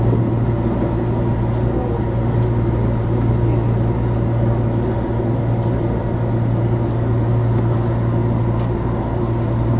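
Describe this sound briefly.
Cab interior of a JR Kyushu 415 series electric train: a steady low electrical hum with rail running noise as the train rolls slowly along a station platform.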